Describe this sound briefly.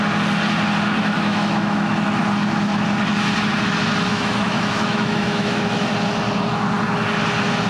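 John Deere S680 combine harvester running under load while harvesting wheat: a steady, unbroken mechanical drone with a constant low hum, its hiss shifting slowly as the machine travels across the field.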